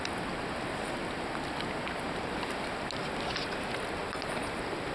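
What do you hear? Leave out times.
Steady rush of river water flowing over a shallow riffle, with a few sharp clicks scattered through.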